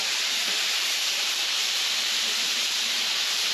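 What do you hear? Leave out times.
Diced beef frying on a hot flat-top griddle: a loud, steady sizzle.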